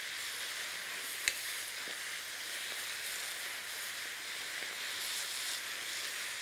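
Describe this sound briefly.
Chopped Swiss chard sizzling steadily as it fries in a pan and is stirred with a wooden spatula, its water cooking off as steam.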